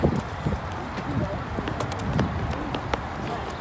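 Footsteps of several people walking and running on asphalt, a scatter of quick shoe scuffs and taps.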